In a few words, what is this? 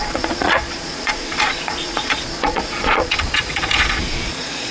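wooden rack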